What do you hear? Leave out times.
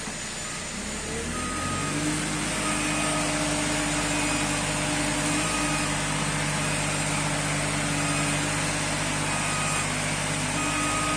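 Aerial work platform (boom lift) in motion under joystick control.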